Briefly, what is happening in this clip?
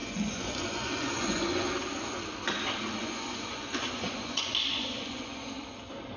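Razor electric mini dirt bike pulling away: a low motor whine rises and holds over a steady rattling hiss.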